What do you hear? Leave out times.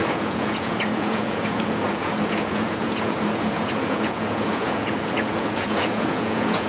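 Heavy rain falling steadily, a dense even hiss with many scattered sharp drop impacts.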